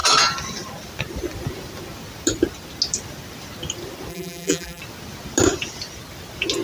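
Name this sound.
kitchen utensils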